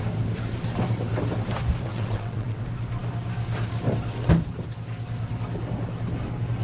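Boat engine running steadily with a low hum, while the boat sits on the water; one sharp knock about four and a half seconds in.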